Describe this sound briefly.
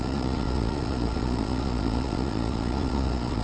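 Steady low hum and hiss of background room noise, unchanging, with no distinct sounds standing out.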